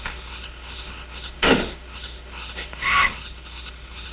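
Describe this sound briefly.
Night ambience of frogs croaking.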